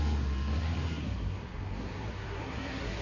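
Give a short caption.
Cars passing along a city street, several swells of engine and tyre noise one after another.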